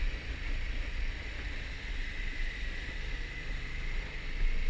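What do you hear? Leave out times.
Yamaha MT-07 parallel-twin engine running as the motorcycle rides slowly through traffic, under heavy wind rumble on the action camera's microphone.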